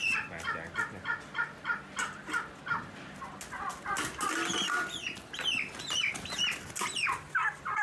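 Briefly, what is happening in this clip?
A flock of young Huba-breed turkeys calling, a steady chatter of quick high peeps and clucks.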